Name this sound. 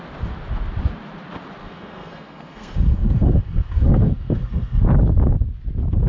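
wind noise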